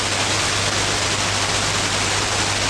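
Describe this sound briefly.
Shortwave static from a FLEX-3000 software-defined receiver tuned across an empty stretch of the 22 m band: a steady even hiss with a low hum under it, and no station audible.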